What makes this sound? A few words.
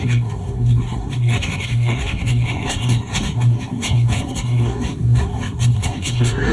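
paintbrush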